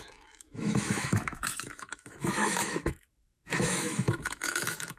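Small wooden drawers being pulled open and pushed shut, the loose metal embellishments inside rattling and clinking. It comes in three bursts of clatter with short pauses between them.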